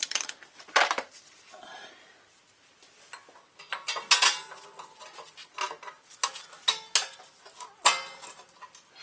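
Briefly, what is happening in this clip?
Steel hand tools clinking, tapping and scraping against the rear parking brake shoes and their spring hardware as the shoes are worked off the backing plate. The metallic clicks come at irregular moments.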